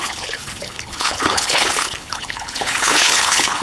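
Water trickling and splashing off a wet cast net as it is hauled up out of shallow pond water and bunched in the hands, with legs wading through the water. The splashing comes in two louder spells, about one and a half seconds in and again around three seconds in, the second the loudest.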